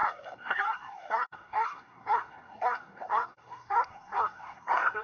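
A team of Alaskan huskies barking and yelping together, several dogs at once, at about two cries a second, the excited clamour of sled dogs straining to start a race.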